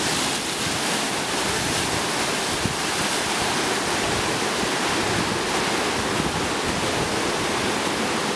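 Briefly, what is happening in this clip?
Ocean surf breaking against rocks and foaming through the gaps between boulders: a continuous rush of water with irregular surges.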